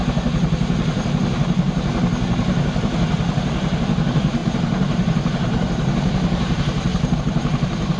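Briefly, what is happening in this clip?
Boeing Chinook HC4 twin-rotor helicopter running on the ground.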